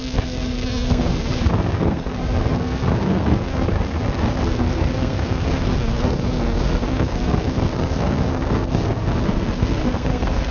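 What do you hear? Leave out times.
Camera drone's propellers and motors whirring with a steady hum, with wind buffeting the microphone.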